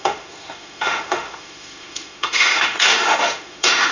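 A perforated steel ladle scraping and clinking against a metal kadai as it stirs a thin gravy, in a string of irregular strokes that come thickest in the second half.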